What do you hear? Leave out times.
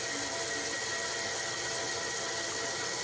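1966 Philco Flex-A-Wash washing machine filling its tub, with water pouring in as a loud, steady hiss.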